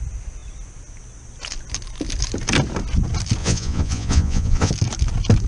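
A freshly landed redfish flopping on the plastic deck of a fishing kayak. Irregular slaps and knocks begin about one and a half seconds in and go on in a rapid patter.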